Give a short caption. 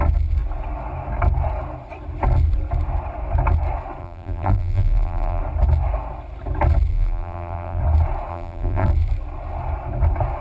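Rowing in a coxed sweep four.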